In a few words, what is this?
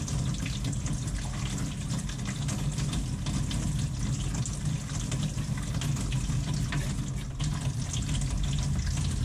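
kitchen faucet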